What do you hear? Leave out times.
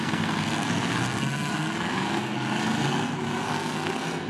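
Several demolition derby car engines running and revving up and down over one another, with a few short bangs from cars hitting.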